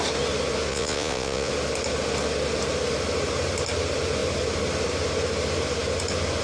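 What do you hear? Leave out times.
Computer mouse clicking a handful of times over a steady background hum.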